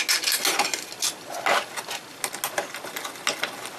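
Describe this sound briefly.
Small metal hardware and a steel mounting plate clinking and rattling as they are handled and fitted to a plastic fuse box by hand, in irregular clusters of sharp clicks and clinks.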